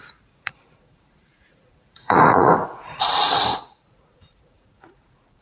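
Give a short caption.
Dry split yellow moong dal poured from a steel bowl into a ceramic bowl.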